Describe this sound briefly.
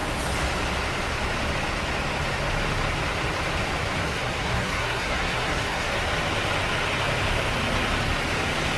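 Freeway traffic.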